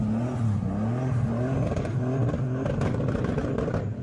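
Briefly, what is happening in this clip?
An engine-swapped Volvo 240 revving hard as the car slides.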